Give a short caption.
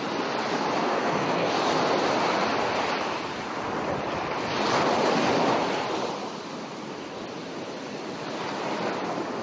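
Small waves washing up a sandy beach.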